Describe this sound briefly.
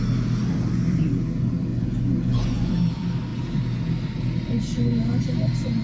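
A steady low hum runs evenly throughout, with a few faint clicks over it.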